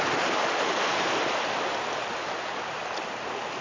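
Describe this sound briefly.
Ocean waves washing in on a sandy beach.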